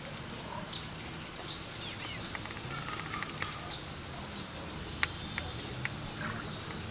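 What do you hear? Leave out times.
Dry palm-leaf strips rustling and crackling in irregular clicks as they are handled and woven by hand, with birds chirping now and then in the background.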